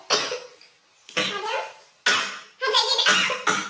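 A young woman coughing hard, about five harsh coughs in quick succession, breaking into laughter near the end.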